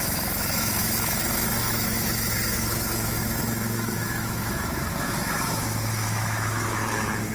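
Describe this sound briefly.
Westland Lynx AH7 helicopter's twin Rolls-Royce Gem turboshafts and main rotor running loud and steady, with a high turbine whine, as it lifts off from the grass and hovers low.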